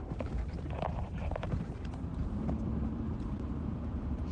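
Truck driving on a dirt road: a steady low engine and road rumble, with a few sharp knocks and rattles in the first second and a half.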